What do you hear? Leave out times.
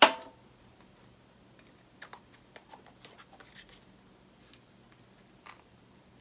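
Scattered small taps and clicks of hands working at a kitchen counter: fig slices set down on a plate and a plastic honey bottle handled.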